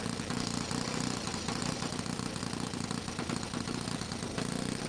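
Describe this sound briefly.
Saito FA-82 four-stroke glow engine and its propeller running steadily while being run in on its first tank of fuel.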